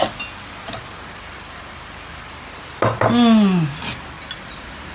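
Glazed ceramic mugs knocked down onto a board: a sharp knock at the start with a few faint clinks after it, then another knock about three seconds in. The second knock is followed by a woman's short vocal sound falling in pitch.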